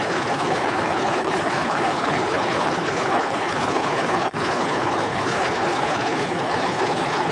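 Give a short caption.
Rescue helicopter's engine and rotor noise, loud and steady, heard from inside the cabin at the open door while the hoist is in use.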